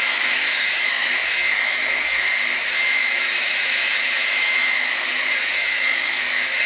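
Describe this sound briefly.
Electric random-orbital polisher with a white waffle foam pad running steadily with a high whine as it buffs fine polish into painted motorcycle bodywork, the final polishing stage.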